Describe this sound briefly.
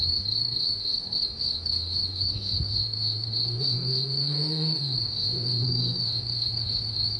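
Crickets singing in the grass: one steady, high, finely pulsing trill that never breaks.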